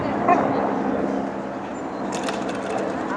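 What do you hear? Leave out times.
Dog barking.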